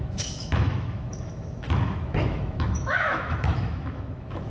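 Basketball bouncing on a hardwood gym floor: about six sharp thuds at uneven spacing, each echoing in the large hall.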